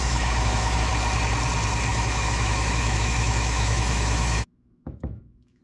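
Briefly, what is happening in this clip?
Wood lathe starting up.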